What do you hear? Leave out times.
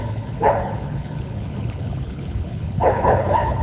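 River ambience: a low rumble of flowing water and wind under a steady high-pitched tone.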